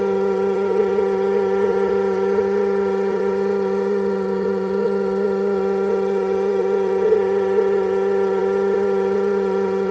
Sound Room In Marjaniemi, Hailuoto, Finnland - line tilt installation 01